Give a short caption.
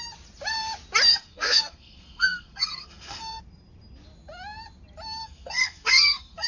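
A puppy whimpering and yelping in a string of short, high, pitch-bending cries.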